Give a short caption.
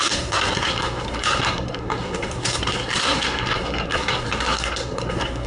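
Hands handling and unwrapping a new laptop in its clear plastic packaging: irregular taps, clicks and short crinkles of plastic, a few sharper clicks scattered through.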